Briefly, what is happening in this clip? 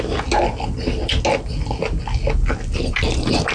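Close-miked, wet crunching and chewing of raw napa cabbage wraps filled with spicy stir-fried pork, in irregular crackles throughout.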